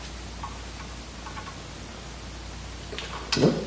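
A few faint clicks and light handling noise as an alto saxophone's neck strap is adjusted by hand, with a short vocal 'huh?' near the end.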